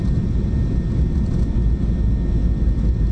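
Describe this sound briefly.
Steady low rumble inside the cabin of a jet airliner taxiing, its engines running at low taxi thrust, with faint steady whining tones above the rumble.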